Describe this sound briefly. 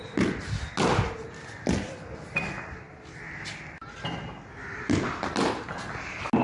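A series of sharp knocks of a hard cricket ball and a wooden cricket bat, the ball bouncing on a stone-tiled floor and being struck, a dozen or so irregularly spaced.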